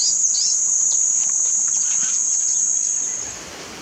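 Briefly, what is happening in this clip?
Outdoor insect drone, a steady high-pitched hum.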